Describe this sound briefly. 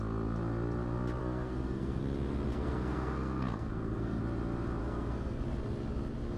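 Yamaha R15M's 155 cc single-cylinder engine heard from the rider's seat, accelerating up through the gears.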